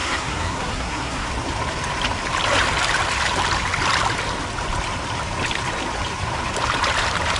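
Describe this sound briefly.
Water sloshing and trickling as a woven bamboo fish trap is worked and lifted in shallow water, water running off it, with louder splashes swelling now and then.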